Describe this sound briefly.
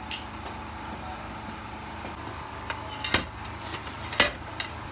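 Sharp metallic clinks and knocks at irregular intervals, metal tools and pieces striking one another, over a steady mechanical drone in a brass-casting workshop.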